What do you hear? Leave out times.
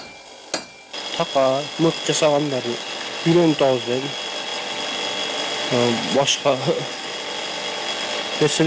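Hammer blows on red-hot iron at a blacksmith's anvil.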